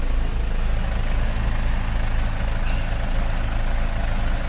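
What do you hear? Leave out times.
Mahindra MM540 4x4 jeep's engine running steadily, heard from inside the cabin.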